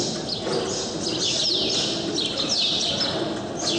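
Small birds chirping: quick, high, downward-sweeping chirps in clusters about once a second, over a steady low background rumble.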